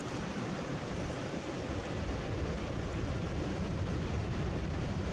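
Steady rushing noise with an uneven low rumble: wind on the microphone.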